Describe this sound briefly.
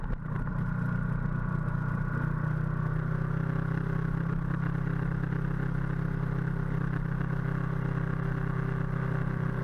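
Ducati motorcycle engine running steadily under way, heard from on board the bike.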